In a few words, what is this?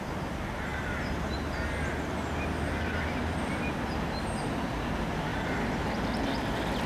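birds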